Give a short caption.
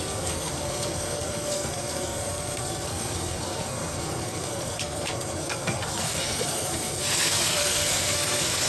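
Ribeye steak sizzling in a hot pan, a steady hiss.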